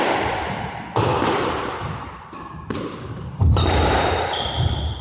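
A squash rally: the hollow rubber ball is struck by rackets and slaps off the walls and floor, about five sharp hits a second or so apart, each echoing around the enclosed court. The loudest hit comes about three and a half seconds in and is followed by a high ringing tone that hangs on.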